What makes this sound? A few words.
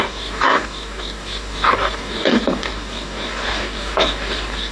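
cricket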